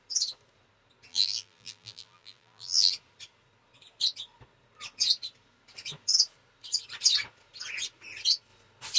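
Small scissors snipping through a thin sheet: a run of short, separate cuts, roughly one or two a second and irregularly spaced.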